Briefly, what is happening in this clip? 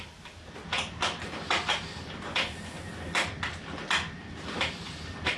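A dozen or so sharp, irregular clicks and ticks from hands working on the plastic and foam fuselage of a model airplane during assembly.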